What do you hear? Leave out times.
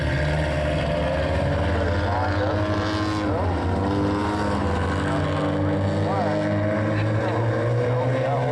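A pack of Hornet-class four-cylinder stock cars racing on a dirt oval, several engines overlapping and rising and falling in pitch as the cars lift and accelerate through the turns.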